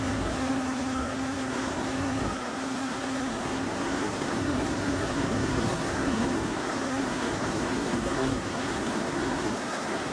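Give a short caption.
Motorboat engine running steadily under way.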